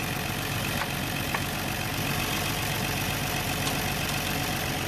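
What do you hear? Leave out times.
Farm tractor engine idling steadily, heard up close beside the engine bay, with a few faint metal clicks from the loader mount.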